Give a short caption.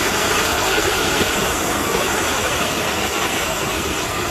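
Motorcycle ride on the road: a steady rush of wind and road noise with the engine running underneath.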